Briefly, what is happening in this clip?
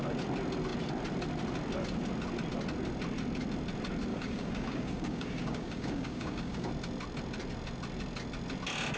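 Cab of a 1960 Bern Standard tram: traction motor and gear whine falling slowly in pitch as the car slows, over the steady rumble of steel wheels on rail.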